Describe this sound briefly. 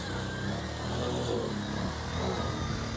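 Arctic Cat 1000 TRV quad's V-twin engine revving hard and unevenly, pitch rising and falling as it churns through deep mud with its wheels spinning.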